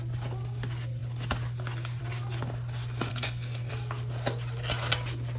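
Light handling of paper money and cards on a tabletop: soft rustling and small scattered clicks, with one sharper click about five seconds in, over a steady low hum.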